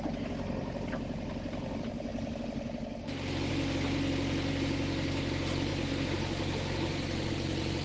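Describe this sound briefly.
JCB 3DX backhoe loader's diesel engine running steadily while the backhoe arm swings loads of mud.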